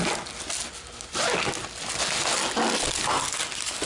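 Rustling of a nylon backpack being spread open and crinkling of the plastic-bagged emergency supplies inside as they are handled, in a few short noisy bursts.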